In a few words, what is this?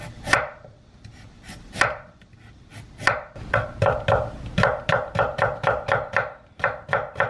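knife chopping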